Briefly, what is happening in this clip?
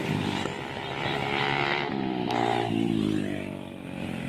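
Several small motorcycle engines revving as they pass through a curve, overlapping, their pitch rising and falling.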